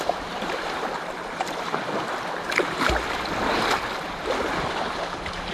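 Choppy waves splashing and slapping against a kayak, with a heavy low slap about three seconds in and louder splashing near the end.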